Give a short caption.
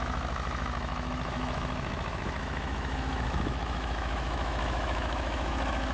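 A 1969 International F544 tractor's International C200 four-cylinder gas engine running steadily.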